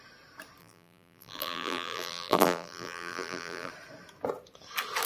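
Cardboard card box and a plastic-wrapped card-sleeve pack being handled. There is rustling from about a second in, with one sharper crinkle, then a few light clicks near the end.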